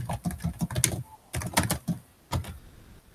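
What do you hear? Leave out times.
Typing on a computer keyboard.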